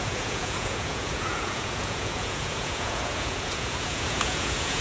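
Steady hiss of background noise, with a couple of faint clicks about four seconds in.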